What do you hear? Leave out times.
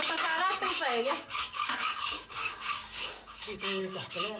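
Metal spatulas scraping and stirring a thick khoa (reduced-milk) mixture against the sides and bottom of a large iron karahi, in quick repeated rasping strokes.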